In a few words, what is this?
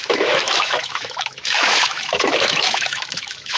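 water splashing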